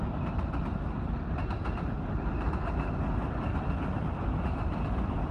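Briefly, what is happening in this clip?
Loaded freight train of CSX coal cars rolling past, a loud, steady rumble and clatter of steel wheels on the rails.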